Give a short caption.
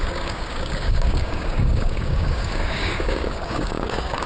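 People pushing on foot through dry marsh reeds and brush: scattered sharp snaps and crackles of twigs and stems.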